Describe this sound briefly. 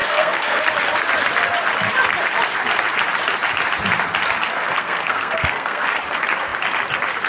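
Audience applauding.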